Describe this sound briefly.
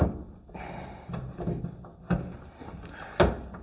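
Irregular knocks, clunks and scraping as a steel fender skirt is worked into place over the rear wheel opening of a 1950 Ford.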